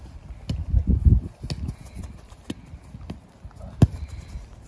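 Footballs being kicked and passed on an artificial-turf pitch: sharp thuds about once a second, the loudest a little after three and a half seconds in, with low rumbles in between.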